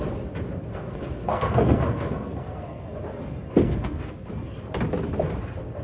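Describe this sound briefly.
Bowling alley.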